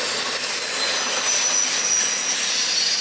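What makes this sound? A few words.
freight train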